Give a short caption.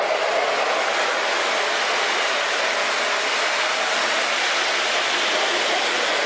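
O-gauge model trains running on three-rail track.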